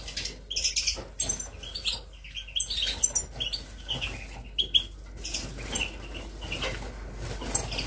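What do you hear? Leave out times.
Caged goldfinches and siskins giving short, high chirps again and again, with soft wing flutters and hops on the perches in between; the birds are nervous of the phone filming them.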